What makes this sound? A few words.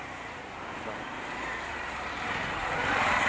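vehicle engine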